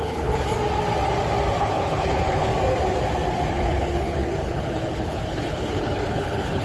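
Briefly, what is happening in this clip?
Tokyo Metro 15000 series electric train running, its Mitsubishi IGBT VVVF inverter and traction motors whining in several steady, slightly wavering tones over rail rumble.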